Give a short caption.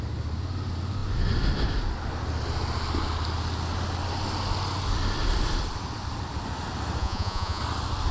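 Suzuki SFV650 Gladius V-twin motorcycle ridden on a wet road, heard from a microphone inside the rider's helmet: wind rush and engine at speed.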